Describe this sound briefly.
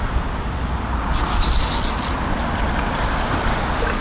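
Wind rumbling on the phone's microphone over the steady sound of shallow river water.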